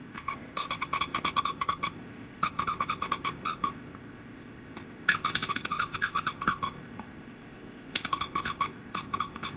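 Rubber squeaker in a dog toy squeezed over and over: four runs of quick, evenly spaced high-pitched squeaks, each run lasting one to two seconds, with short pauses between.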